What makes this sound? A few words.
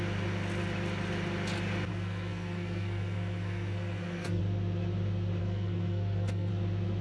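microwave oven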